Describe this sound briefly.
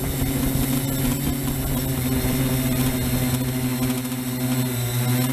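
Electric drone motors and propellers humming steadily in flight.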